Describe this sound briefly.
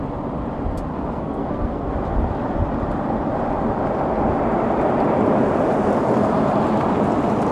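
Mercedes-Benz S500 Coupé driving past at speed.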